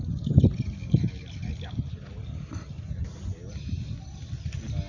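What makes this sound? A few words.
voice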